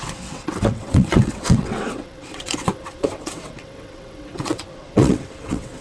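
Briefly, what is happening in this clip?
A cardboard box being opened with a knife and handled: scrapes, rustles and scattered knocks.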